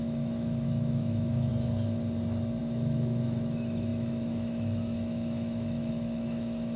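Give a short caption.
A steady low hum at an even pitch.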